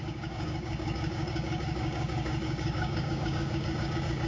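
Mitsubishi 4D31 four-cylinder diesel engine of a wooden cargo boat running steadily, heard close up as a deep, even, pulsing rumble.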